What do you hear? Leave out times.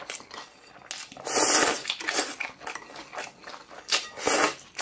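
Close-miked eating sounds.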